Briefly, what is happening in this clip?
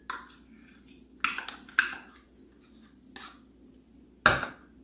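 Scattered light knocks, taps and scrapes of kitchen utensils on a pot and cup as a half cup of yogurt is added to warmed milk in a cast iron pot. There are about seven short knocks.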